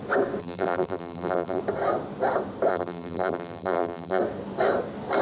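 Retaining nut being spun by hand onto the threaded shaft of a brake disc lathe: a steady rhythm of short metallic scrapes about twice a second, one with each turn of the nut along the threads.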